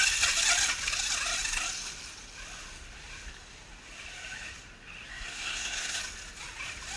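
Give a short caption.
Brushed electric motor and gear train of an FS Racing Marauder RC buggy running on a 3S LiPo, whining in repeated bursts as it speeds up and backs off over rough ground.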